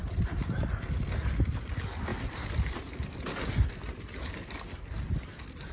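Wind buffeting a handheld camera's microphone during a walk: an uneven low rumble that rises and falls in gusts.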